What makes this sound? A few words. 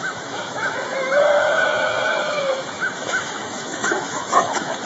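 dog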